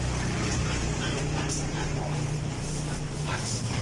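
German Shepherd puppy moving about on a tiled floor, with a few faint short scuffs, over a steady low hum.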